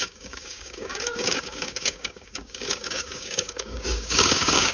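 Plastic shopping bag crinkling and rustling in a run of short crackles as hands rummage through it, with a longer, louder rustle near the end.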